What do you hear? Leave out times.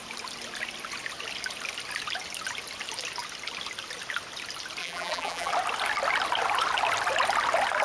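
Shallow creek water trickling over rocks and leaves.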